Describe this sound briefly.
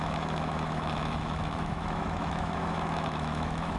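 Allis-Chalmers WD45 diesel tractor's six-cylinder engine running steadily under load, pulling a rollover plow through the ground.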